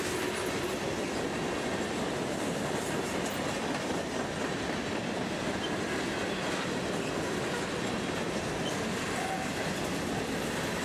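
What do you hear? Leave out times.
Freight train's hopper cars rolling past close by: a loud, steady noise of steel wheels running on the rails.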